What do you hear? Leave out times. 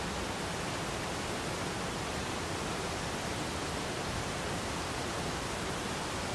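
Tall waterfall falling with a steady, even rush of water.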